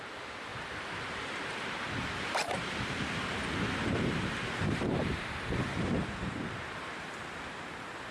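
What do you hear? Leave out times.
Dry branches and scrub brushing and scraping against a person forcing through dense brush, with footsteps, in several bouts.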